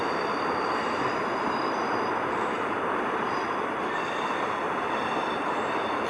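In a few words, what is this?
train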